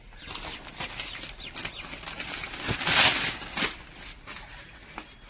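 Wet hands rubbing and cleaning the end of a PVC water pipe: irregular rustling and scuffing, with one louder rustle about two and a half seconds in.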